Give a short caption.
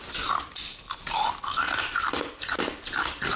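Crushed ice crunched between the teeth: a rapid run of crisp crunches, with a few short breaks between mouthfuls.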